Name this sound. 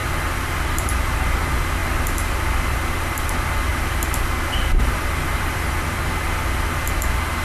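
computer mouse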